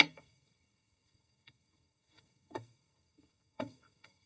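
Tableware clinking and knocking: a few sharp clinks of bowls and steel plates against a glass-topped table as dishes are handled. The loudest clink is about a quarter second in, with several lighter ones later.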